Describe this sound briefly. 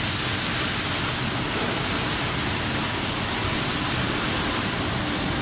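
600 mm two-colour flexographic printing press running with a steady mechanical rush.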